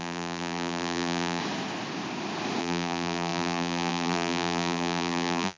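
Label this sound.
surf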